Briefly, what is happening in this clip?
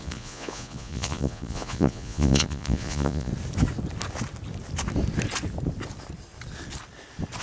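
Footsteps pushing through rough tussock grass, with irregular rustles and knocks over a low, uneven rumble.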